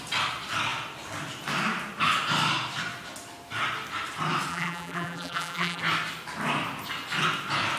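Two dogs, a Shih Tzu and a mixed-breed dog, play-fighting and growling and yapping in short repeated bursts, some growls held for about a second.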